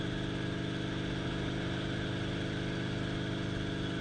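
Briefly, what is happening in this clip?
Helicopter in flight, heard from inside the cockpit: the engine and main rotor make a constant drone of several steady humming tones over a low rumble.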